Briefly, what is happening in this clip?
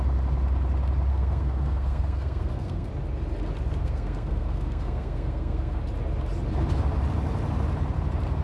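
Vintage bus engine running under way at steady road speed, a deep low drone with wind and road noise.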